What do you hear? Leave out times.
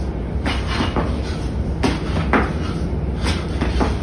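Footfalls of shoes landing on a bare concrete floor during high-knee and high-kick drills.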